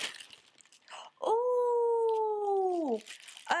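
A woman's long, drawn-out vocal 'ooh', held for nearly two seconds and falling in pitch toward the end. A short rustle of packaging comes just before it.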